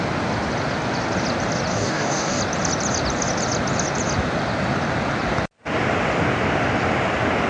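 Steady outdoor rush of wind on the microphone, with a rapid, high chirping trill from about one and a half seconds in, lasting about three seconds. The sound cuts out completely for a moment about two-thirds of the way through.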